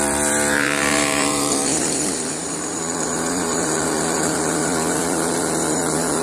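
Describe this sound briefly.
Pneumatic hand machine (air hammer) with a carbide chisel cutting granite: a steady buzz with air hiss that changes in tone as it works.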